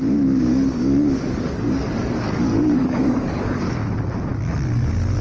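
KTM motocross bike engine heard from on board under race riding, its pitch rising and falling as the rider works the throttle and gears, then easing lower as the bike slows into a turn. Wind rushes on the microphone throughout.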